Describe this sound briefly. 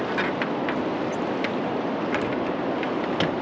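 Steady rushing of fast-moving river water.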